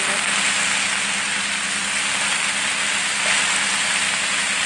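Cubed eggplant and potato sizzling steadily in hot oil in a kadai.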